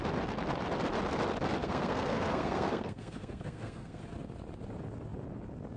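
Wind buffeting the microphone aboard a rigid-hull inflatable boat: a loud, even rush that drops off abruptly about two and a half seconds in. After the drop a quieter rush remains, with a faint steady hum from the boat's twin 225 hp Mercury outboards under way.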